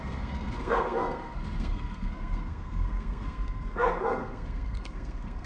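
Tabby cat giving two short, deep, guttural meows about three seconds apart.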